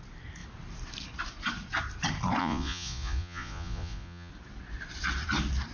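Scottish terrier puppy and adult Scottish terrier at play, making a few short dog vocalizations: a cluster about a second and a half to two and a half seconds in, the loudest near the middle of it, and a few more near the end.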